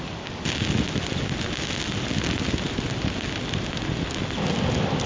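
Cumberland sausages sizzling on a wire grill over a wood campfire, with the fire crackling in many sharp little pops. It starts abruptly just under a second in, after a fainter steady hiss.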